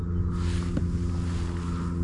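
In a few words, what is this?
trolling motor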